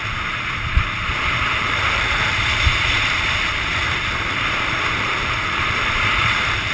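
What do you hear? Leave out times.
Skis running over packed snow with wind rushing past a helmet-mounted action camera.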